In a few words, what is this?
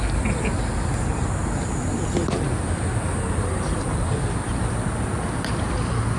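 baseball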